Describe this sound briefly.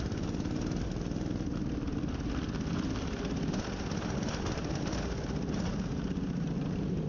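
A kids' racing kart's single-cylinder Predator small engine running hard at high revs, heard on board the kart.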